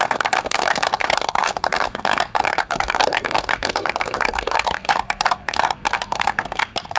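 A small group of people applauding, many hand claps overlapping, thinning out near the end.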